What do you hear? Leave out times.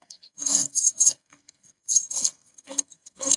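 Fish scales being scraped off against a curved boti blade in repeated rasping strokes.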